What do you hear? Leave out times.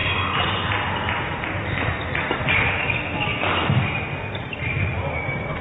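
Badminton rally on an indoor court: the shuttlecock is struck by rackets, and shoes squeak and patter on the court floor.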